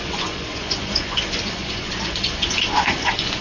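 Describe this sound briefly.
Hot oil crackling and popping irregularly as batter-dipped green chilli pakoras deep-fry in a pan.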